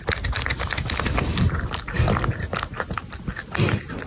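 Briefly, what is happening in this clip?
A ginger cat lapping up a creamy white food from a saucer.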